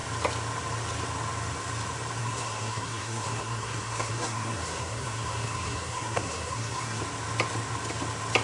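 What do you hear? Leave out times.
A kitchen knife slicing a red bell pepper on a wooden cutting board.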